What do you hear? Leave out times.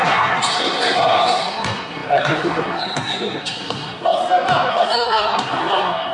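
Basketball game sounds in a large gym: a ball bouncing on the hardwood court and short sharp knocks from play, under indistinct voices calling out from players and spectators.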